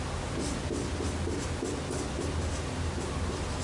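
Felt-tip marker writing on a white board: a quick run of short scratchy strokes as characters are drawn, over a low steady hum.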